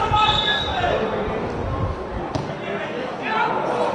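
Footballers' calls carrying across a sparsely filled stadium during play, with a single sharp knock about two and a half seconds in.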